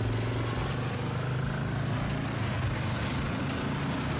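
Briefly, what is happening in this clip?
Jet engines of Airbus A350 airliners close by.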